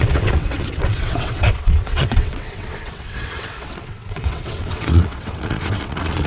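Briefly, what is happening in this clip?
Corrugated plastic exhaust hose being worked by hand onto the outlet of an inline bilge blower: irregular rubbing and light knocks.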